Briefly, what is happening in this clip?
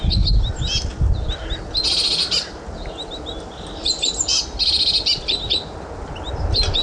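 Small songbirds chirping and twittering in quick repeated series throughout.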